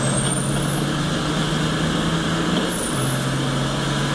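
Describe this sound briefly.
Ford Copa Truck race truck's diesel engine heard from inside the cab, pulling hard through the gears.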